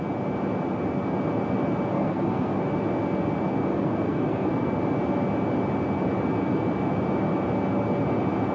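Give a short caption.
Harrier jump jet's Rolls-Royce Pegasus turbofan in flight, heard from a camera mounted on the aircraft: a steady rushing jet noise with a thin, constant high whine.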